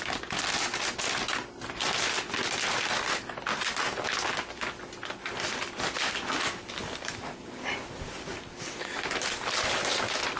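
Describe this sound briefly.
Motherboard's anti-static plastic bag crinkling and crackling in irregular bursts as it is handled and opened.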